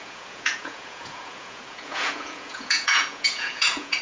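Metal spoon clinking and scraping against a small ceramic bowl as stew is scooped up: a few light clicks, several close together near the end.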